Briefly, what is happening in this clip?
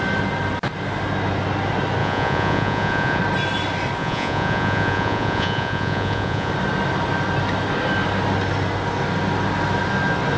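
Woodworking machinery running steadily on a factory shop floor: a continuous hum with a steady high whine, broken by a few brief clicks and knocks.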